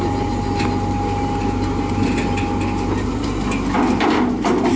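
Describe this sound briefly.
JCB 3DX Xtra backhoe loader's diesel engine running steadily under load while the backhoe digs.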